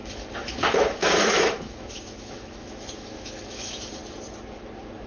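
Kitchen dishes and utensils clattering: a sharp clink about half a second in, then a brief louder rattle, with a few faint clinks after.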